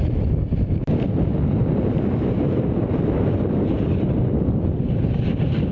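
Steady rush of wind buffeting the microphone while snowboarding downhill at speed, mixed with the board sliding over snow.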